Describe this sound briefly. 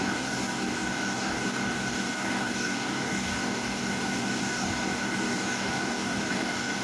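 CNC lathe running with its spindle turning the chuck and bar stock: a steady machine hum with several steady whining tones.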